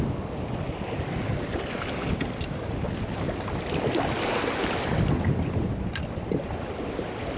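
Wind buffeting the microphone and choppy waves slapping against a kayak's hull, a steady rumbling wash, with a few light clicks in the second half.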